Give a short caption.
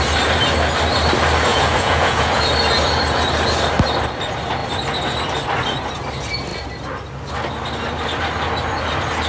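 Heavy diesel machinery running steadily under load, with high metal-on-metal squealing and clanking from its running gear.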